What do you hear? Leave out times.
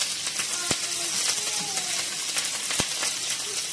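Onion, garlic and ginger sizzling steadily in hot oil in a nonstick frying pan, with fine crackling. A plastic slotted spatula stirs them, giving a few sharp knocks against the pan.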